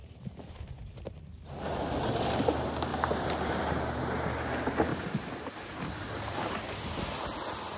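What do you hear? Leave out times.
A few light clicks of handling.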